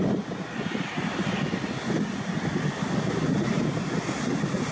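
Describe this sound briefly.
Jet engines of an Airbus A330 MRTT tanker running at low power as it taxis: a steady, rough low rumble with a few brief hissy patches.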